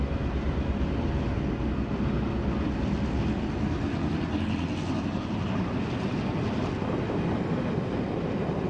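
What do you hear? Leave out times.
A pair of 1960s EMD diesel-electric locomotives approach and grow steadily louder, their engines running with wheels rumbling and clattering on the rails.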